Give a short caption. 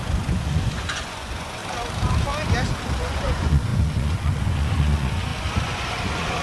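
Morris Minor Traveller's four-cylinder engine running slowly as the car drives past close by.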